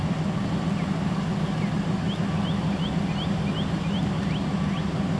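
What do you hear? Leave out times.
A steady low mechanical hum throughout.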